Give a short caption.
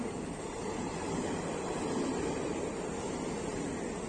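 Coaches of the 22615 Tirupati–Coimbatore Intercity Superfast Express running past at speed: a steady rumble and rattle of wheels on the track.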